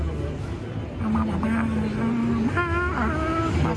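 City street traffic rumble. From about a second in there is a held tone that jumps higher with a wavering stack of overtones about three seconds in.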